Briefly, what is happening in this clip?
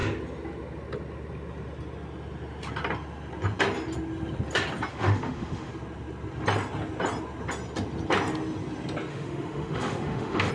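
Kobelco SK200 hydraulic excavator's diesel engine running steadily under load, with irregular clanks and knocks from the bucket and arm as it digs mud and woody debris out of a canal.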